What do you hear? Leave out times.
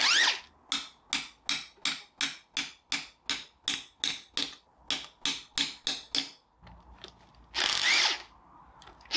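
Handheld electric power driver with a socket on an extension spinning out the front-cover bolts of a Land Rover 2.25 petrol engine.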